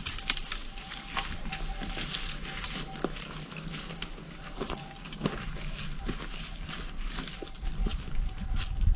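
Scattered light knocks and clicks, irregularly spaced, with a low rumble growing near the end.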